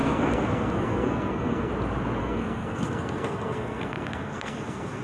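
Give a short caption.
Steady rumble of passing vehicle traffic, slowly fading away.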